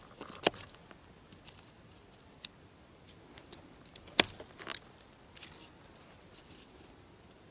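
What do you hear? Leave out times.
A knife blade cutting small blocks off a piece of wood and the pieces being handled on a log.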